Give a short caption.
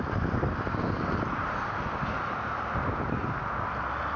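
Steady noise of distant highway traffic, with wind gusting on the microphone.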